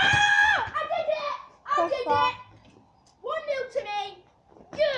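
Children's high-pitched shouting and squealing in five or six bursts, the first and loudest lasting most of a second, just after a sharp knock at the very start.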